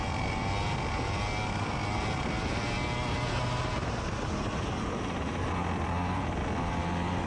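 Racing kart engine running hard on track, its pitch rising and falling with the throttle through the corners, over steady wind and road noise.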